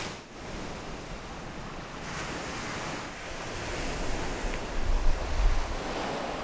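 Sea surf washing and breaking on the shore, with wind gusts rumbling on the microphone about halfway through.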